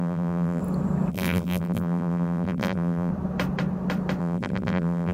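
A cat walking across a desk close to the microphone: scattered faint light clicks and rustles, over a steady low hum.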